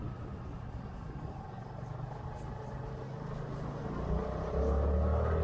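Motor vehicle running with a steady rumble of engine and road noise. About four seconds in, the engine gets louder and its pitch rises slightly as it accelerates.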